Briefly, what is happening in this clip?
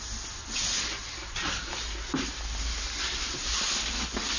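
Inside a city bus's driver cab.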